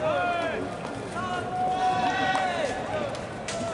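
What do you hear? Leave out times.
Baseball players' shouted calls during infield fielding practice: many overlapping, drawn-out yells. A few sharp knocks are heard.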